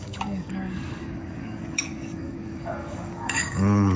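Metal cutlery clinking and scraping on plates as food is served, with one sharp clink about two seconds in.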